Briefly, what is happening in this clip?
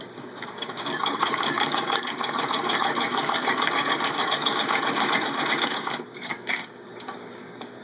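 Antique 1919 Singer 66-1 treadle sewing machine, turned by hand crank, stitching through six layers of denim.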